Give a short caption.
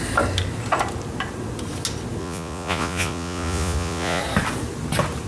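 Scattered light clicks and taps of small hand tools and parts being handled, about a dozen short ones spread unevenly.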